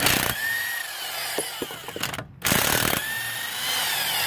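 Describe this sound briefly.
A series of sharp metal strikes as a sledgehammer hits a lug wrench set on a seized, rusted lug nut of a truck's dual wheel.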